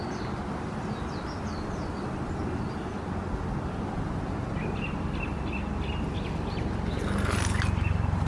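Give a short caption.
Toyota Tacoma X-Runner's 4.0-litre V6 idling steadily through Flowmaster Super 10 mufflers, heard from under the truck.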